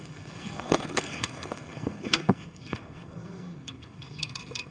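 Footsteps crunching on bark mulch: faint scattered crackles and clicks, a few sharper ones between one and three seconds in.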